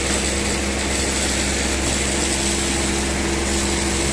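Room air cooler's fan motor running with a steady hum: a constant low drone with a few steady tones over it.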